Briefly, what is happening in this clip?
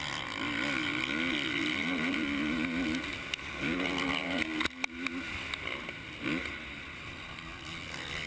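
450-class motocross bike engine racing at full throttle, its pitch climbing and falling again and again through gear changes and throttle chops. It is heard close up from a camera on the bike, with a few sharp knocks.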